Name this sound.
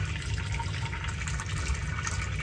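water tap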